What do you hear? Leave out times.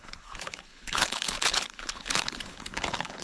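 Plastic snack packet crinkling and rustling as it is handled and opened, with irregular crackles and crunches.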